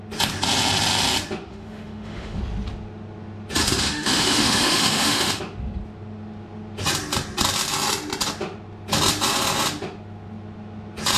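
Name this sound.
MIG welder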